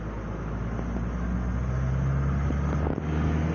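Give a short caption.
Motorhome engine and road noise heard from inside the cab while driving.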